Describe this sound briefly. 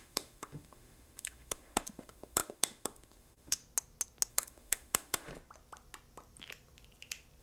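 Lips coated in sticky lip gloss smacking and kissing close up against the microphone.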